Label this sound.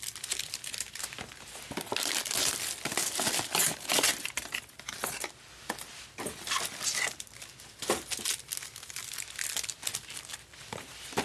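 card pack wrapper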